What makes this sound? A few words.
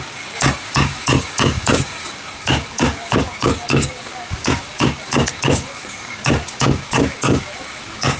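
hammer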